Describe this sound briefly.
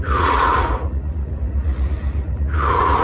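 A person breathing audibly close to the microphone.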